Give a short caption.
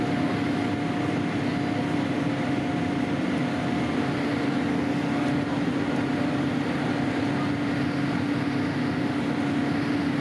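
Cabin noise of a Boeing 787-8 Dreamliner climbing after takeoff, its Rolls-Royce Trent 1000 engines running: a steady rush of air with a held hum and a few steady tones.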